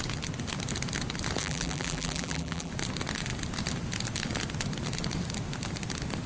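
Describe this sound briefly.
Wood fire burning in a fireplace: the logs crackle with frequent, irregular sharp pops over a steady low background.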